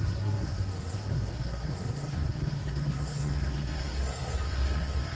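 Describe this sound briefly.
A steady low outdoor rumble.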